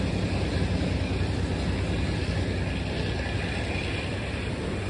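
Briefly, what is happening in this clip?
Taiwan Railways freight train rolling past on a viaduct.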